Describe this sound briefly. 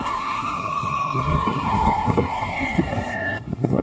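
Several emergency-vehicle sirens wailing at once, their pitches sliding slowly up and down past each other.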